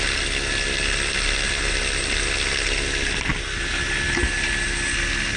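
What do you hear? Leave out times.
Helicopter turbine engine and rotor running steadily, heard from inside the cabin while it sits on the snow.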